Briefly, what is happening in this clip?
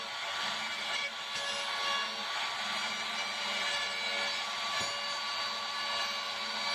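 Maktec trim router running at full speed while its bit cuts a hinge recess into the edge of a wooden door: a steady high-pitched whine with the hiss of wood being cut.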